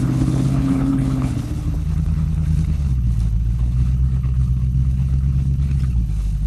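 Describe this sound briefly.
Land Rover Discovery's engine working under load up a steep, rocky hill climb, revving up and dropping back several times as the throttle changes.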